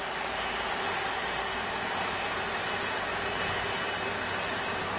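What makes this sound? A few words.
jet engine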